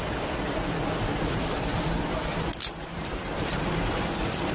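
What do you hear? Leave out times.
Dry twigs snapping and rustling as they are handled and stacked over a small kindling fire.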